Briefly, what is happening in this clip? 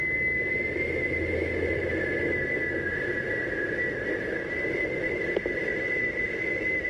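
A man whistling one steady high note, blown in long breaths.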